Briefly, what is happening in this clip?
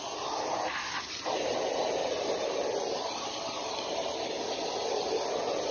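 Water jetting from a garden hose nozzle onto a soapy rug, a steady spraying hiss.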